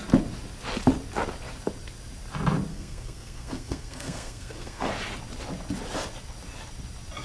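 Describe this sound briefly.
Irregular knocks, clunks and scuffs of hands-on work under a pickup's rear axle while a new leaf spring is worked into place.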